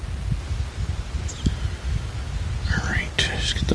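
Low background rumble with a few faint ticks, then near the end a man's quiet, breathy, whispered words.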